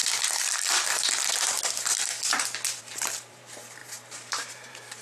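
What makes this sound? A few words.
card pack wrapper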